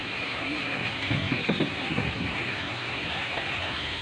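Gas welding torch burning with a steady hiss, with a few faint clicks about one and a half seconds in.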